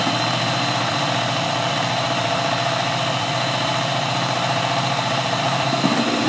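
Electric hand mixer running steadily, its twin beaters whipping egg whites and sugar syrup into a marshmallow meringue in a steel bowl.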